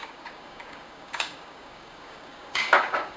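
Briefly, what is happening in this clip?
Light clicks and taps of a screwdriver working at the plastic casing of a Nikon SB900 flash during disassembly.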